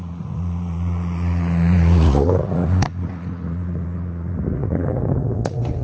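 2022 Toyota GR86's flat-four engine heard through an aftermarket cat-back exhaust. It grows louder for about two seconds to a peak, then drops in pitch, with a sharp crack about two and a half seconds in, and builds again near the end.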